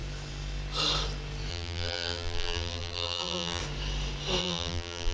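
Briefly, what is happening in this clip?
A man's heavy, ragged breathing.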